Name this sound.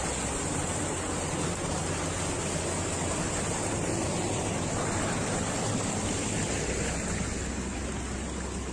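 waterfall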